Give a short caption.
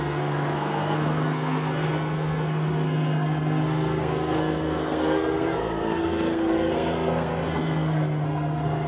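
A loaded log truck's diesel engine running low and steady.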